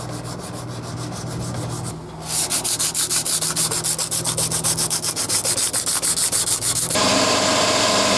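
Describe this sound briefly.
Abrasive sanding, a steady rubbing that changes character abruptly several times.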